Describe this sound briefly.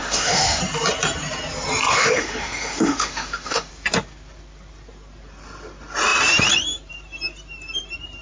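Small metal tools clicking and tapping on a laptop motherboard while a shorted ceramic capacitor is removed from its 12-volt power rail.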